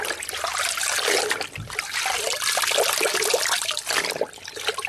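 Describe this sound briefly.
Running water trickling and splashing, rising and falling in uneven swells.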